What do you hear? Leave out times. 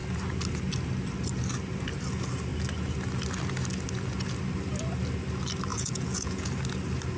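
A baby macaque chewing and crunching snack chips, with scattered small crisp clicks. A steady low hum runs underneath.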